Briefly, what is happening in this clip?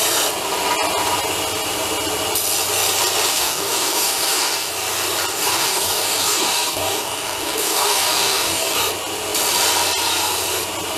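Burr King model 562 belt grinder running, with a flat metal bar held against the belt: a harsh grinding hiss that comes and goes with each pass, over the steady hum of the motor.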